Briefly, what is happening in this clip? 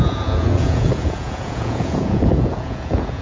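Moving road vehicle: a steady low engine and road rumble with wind buffeting the microphone.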